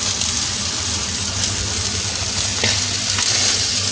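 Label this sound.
sizzling food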